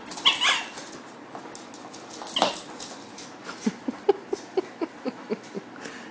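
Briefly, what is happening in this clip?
A small dog playing with a rubber chicken squeaky toy.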